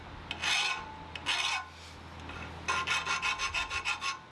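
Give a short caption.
Metal file scraping across the tip of a steel workpiece held in a vise.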